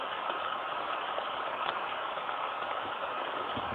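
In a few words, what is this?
ambient noise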